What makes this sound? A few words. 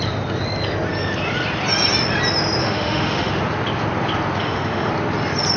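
bird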